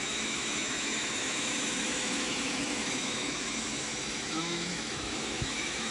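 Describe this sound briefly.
Hoover PowerScrub XL carpet cleaner's suction motor running steadily while its upholstery hand tool works over a wet fabric couch cushion, sucking up the water.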